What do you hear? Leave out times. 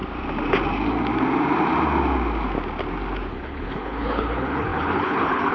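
Mitsubishi Pajero engine running under load as the 4x4 ploughs through deep snow.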